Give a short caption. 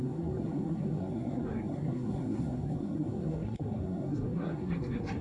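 Steady engine and airflow noise heard inside the cabin of a jet airliner in flight.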